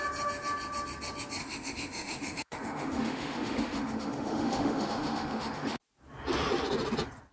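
Needle file rasping faintly over a white cedar carving in quick short strokes, broken twice by brief silent cuts in the second half.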